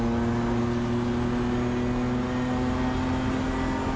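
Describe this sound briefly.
BMW E30 320i race car's straight-six engine, heard from inside the cabin, running hard under throttle.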